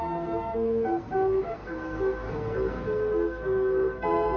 Turned by the hand of a woman in traditional dress.